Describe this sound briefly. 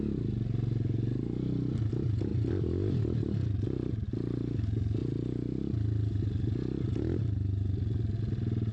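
SSR 170TX pit bike's single-cylinder four-stroke engine running hard under riding, the revs rising and falling over and over with throttle changes.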